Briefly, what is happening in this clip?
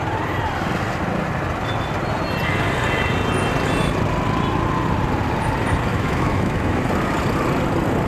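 Riding a Honda motorcycle in traffic: steady rush of wind over the microphone mixed with the bike's engine and surrounding road traffic, getting a little louder as the bike pulls away from a junction.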